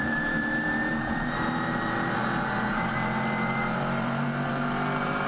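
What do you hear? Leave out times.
NASCAR Sportsman race car's V8 engine heard from inside the cockpit at race pace.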